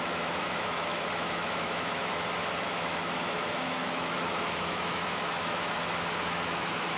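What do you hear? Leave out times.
Cessna 152's four-cylinder Lycoming O-235 engine and propeller droning steadily in flight, heard inside the cabin along with the rush of the airflow over the airframe.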